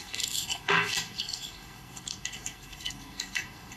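Sharp clicks and light clatter of a small scarf hanger clip being handled and worked off the scarf, with one loud click about a second in followed by lighter ticks.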